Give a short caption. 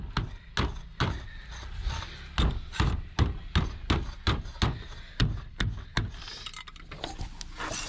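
Club hammer beating lead flashing down against the base of a brick wall.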